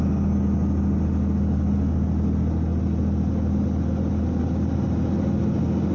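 A 2001 Dodge Ram 2500's 5.9-litre 24-valve Cummins inline-six turbo diesel pulling hard up a steep grade, heard from inside the cab as a steady low drone.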